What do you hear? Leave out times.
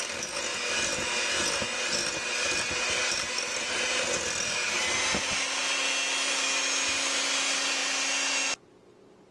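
A few clicks and knocks.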